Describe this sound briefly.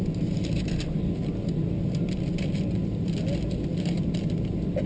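Cabin noise of a Boeing 777-200ER taxiing: a steady low rumble of the engines at taxi power and the rolling wheels.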